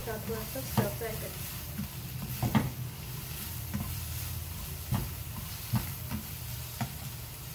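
Julienned carrots, green capsicum and chicken sizzling in a non-stick wok as a spatula stir-fries them. The spatula scrapes and knocks against the pan several times at uneven intervals, the loudest knock about two and a half seconds in.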